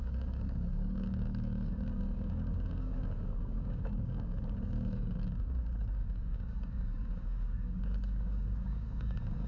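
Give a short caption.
Off-road vehicle engine running steadily while driving slowly along a rutted, muddy trail: a deep, unbroken drone.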